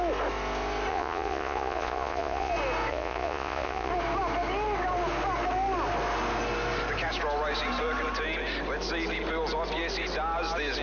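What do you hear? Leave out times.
In-car sound of a Holden V8 touring car at racing speed.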